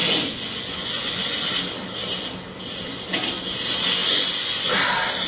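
A loud, steady hiss, strongest in the upper range, that swells a few times.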